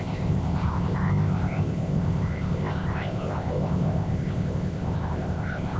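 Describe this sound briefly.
Steady low drone of a fire truck's engine running close by, under the scattered voices of a crowd of onlookers.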